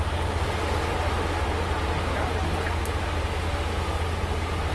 山豬溝, Hsiao Liouciou Island - Waves and tides
Waves and tides
Zoom H2n MS +XY
Pingtung County, Taiwan, November 2014